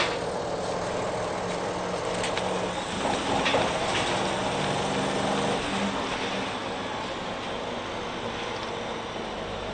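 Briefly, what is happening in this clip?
1996 Nova Bus RTS-06 transit bus with its Detroit Diesel Series 50 engine and Allison automatic transmission, running and moving, with a steady drone and rattle.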